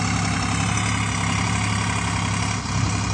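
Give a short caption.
Eicher 485 tractor's three-cylinder diesel engine running steadily under load as it pulls a harrow through the field.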